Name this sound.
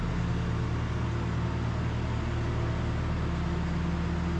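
engine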